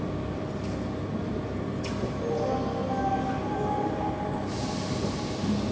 General atmosphere Gare Du Nord, Paris.